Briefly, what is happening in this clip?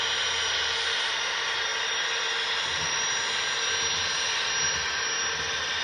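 Onboard sound decoder of an HO-scale Union Pacific gas turbine locomotive set playing its steady turbine running sound through the model's small speaker.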